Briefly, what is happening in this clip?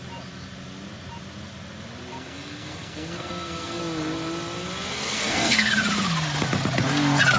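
Suzuki Jimny off-roader's engine revving up and dropping back again and again as it drives a dirt competition course.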